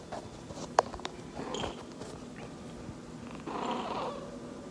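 Domestic tabby cat purring quietly while held in someone's arms, with two louder swells. A sharp click about a second in.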